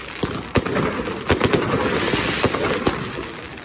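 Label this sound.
fireworks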